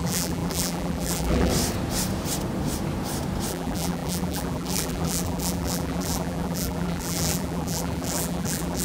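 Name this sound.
paintbrush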